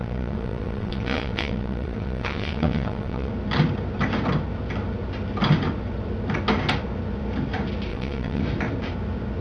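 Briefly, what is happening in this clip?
A homemade six-cylinder compressed-air engine with cam-driven double valves: a few scattered clicks.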